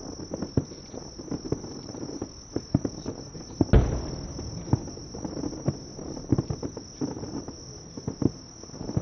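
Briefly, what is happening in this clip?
Starmine fireworks barrage: a continuous run of shell bursts popping and booming.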